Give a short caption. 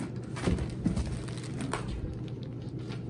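Packaging rustling and crinkling, with a few light clicks, as a gift is handled and pulled out of a box.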